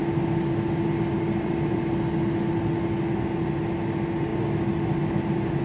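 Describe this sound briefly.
Airliner cabin noise on the ground with the engines idling: a steady drone with a constant low hum and a fainter higher steady tone, unchanging throughout.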